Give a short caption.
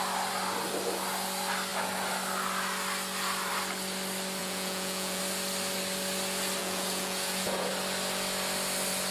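A machine running with a steady hum under a loud hiss.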